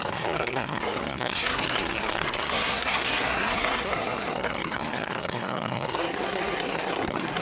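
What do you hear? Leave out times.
Racing kart engine recorded by an onboard camera, its pitch rising and falling with the throttle through corners and straights, under a constant rush of wind noise on the microphone.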